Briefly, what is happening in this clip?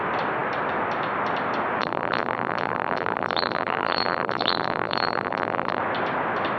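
Steady hiss of a trail camera's microphone in forest ambience, overlaid with faint rapid ticking.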